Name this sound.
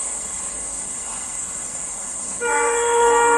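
train horn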